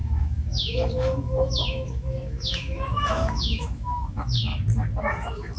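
A bird repeating a short, high call that falls in pitch, about once a second, faint over a low steady hum.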